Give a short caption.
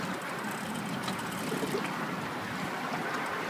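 Steady outdoor hiss of wind and river water, with a few faint clicks and taps.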